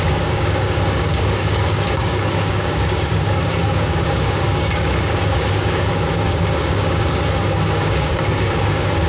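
Metal tongs stirring and tossing basil leaves and bell pepper in a nonstick frying pan, with a few sharp clicks of the tongs against the pan, over a steady low hum.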